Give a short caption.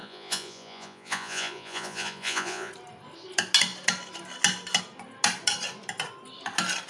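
Steel ladle scraping and clinking against the inside of an aluminium pressure cooker while mashing and stirring cooked tomatoes, a quick irregular run of clinks and scrapes.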